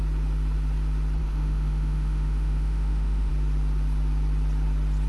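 Steady low electrical hum, a mains-frequency drone with a buzz of overtones above it.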